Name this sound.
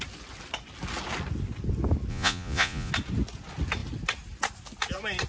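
hammer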